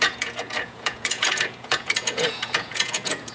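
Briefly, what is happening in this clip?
Hydraulic floor jack being pumped by its handle: a quick, irregular run of metallic clicks and clanks as the jack raises the wheel hub to load the suspension.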